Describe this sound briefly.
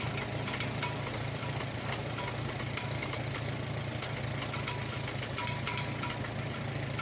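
1941 Farmall M's four-cylinder gasoline engine idling steadily, with scattered light clicks over the drone.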